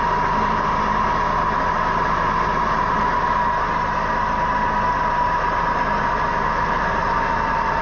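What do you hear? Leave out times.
Tow truck engine running steadily, with a steady high-pitched whine over it.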